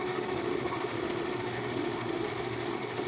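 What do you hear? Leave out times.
Scroll saw running, first free with a steady hum.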